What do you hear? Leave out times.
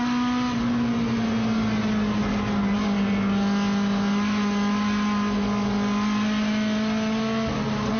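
Stock car race engine running hard at high revs, heard from inside the cockpit.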